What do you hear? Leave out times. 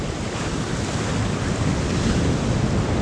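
Ocean surf breaking and washing over the shallows, swelling louder and easing off in slow surges.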